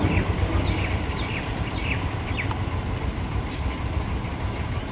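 Low steady rumble of an electric multiple unit train approaching from a distance, with several short falling bird chirps in the first three seconds.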